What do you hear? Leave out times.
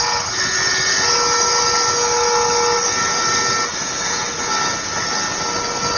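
Dremel 3000 rotary tool running at high speed as the spindle of a MendelMax RepRap, its bit cutting a 1 mm-deep pass into birch plywood, with a steady high whine.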